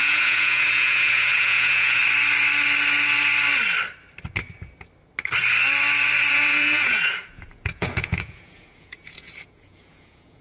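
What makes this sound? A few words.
coffee grinder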